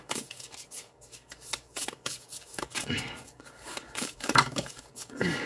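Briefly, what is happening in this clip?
A tarot deck being overhand-shuffled by hand: a quick, irregular run of card clicks and slaps as small packets of cards drop against the deck.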